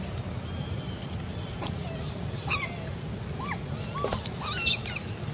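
Short, high, arching squeaks and chirps from an infant long-tailed macaque, several of them between about one and a half and four and a half seconds in. They sit over a high buzz that swells every couple of seconds.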